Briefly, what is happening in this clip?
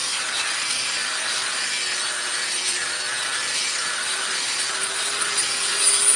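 Handheld power tool scouring a pitted metal disc: a steady motor whine over a scraping hiss.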